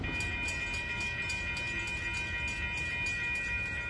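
Train horn sounding one long steady chord of about five seconds over the low rumble of the train. Faint ticks repeat about four times a second, which fit a grade-crossing bell.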